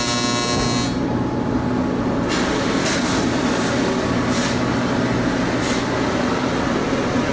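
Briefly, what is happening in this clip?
Welding arc on cast aluminum buzzing steadily.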